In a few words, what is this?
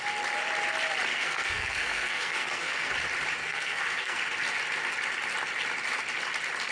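audience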